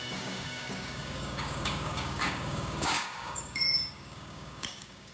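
Pneumatic cutoff tool cutting into a steel frame rail, running steadily and then stopping suddenly about two and a half seconds in. Several sharp metallic clanks follow, one with a brief ring.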